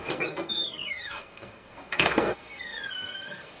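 A glass-panelled porch door being opened. High squeaks slide down in pitch about a second in, there is a short loud rush of the door moving just after halfway, then another squeak falls and levels off.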